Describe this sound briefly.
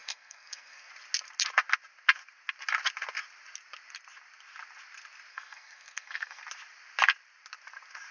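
A small spanner and hex key working the bolts on the metal housing of an aircraft fluidic transducer: irregular metallic clicks, taps and scrapes as the tools seat on the bolts and turn.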